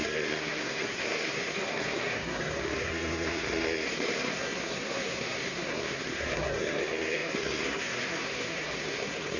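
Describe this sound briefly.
Two motorcycles circling the vertical wooden wall of a well-of-death drum, their engines running loud and continuous and swelling a little now and then as they lap.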